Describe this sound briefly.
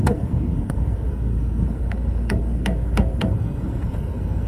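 Light taps of a claw hammer on a metal two-groove V-belt pulley, knocking it down onto the shaft of a replacement three-phase induction motor. The taps come in three quick runs of five or six, each with a short metallic ring.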